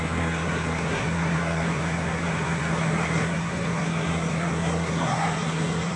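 Preet 955 tractor's diesel engine running steadily while holding the tractor up in a wheelie on its rear wheels, with a brief dip in the engine note about six seconds in. Crowd chatter underneath.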